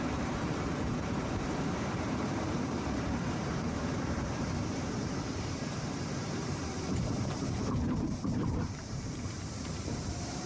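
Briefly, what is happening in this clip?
Tyre and road noise from a car's rear wheel rolling over pavement, picked up by a camera mounted under the car beside the rear suspension.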